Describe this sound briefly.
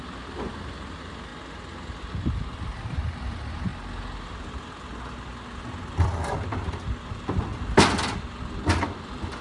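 Garbage truck running steadily.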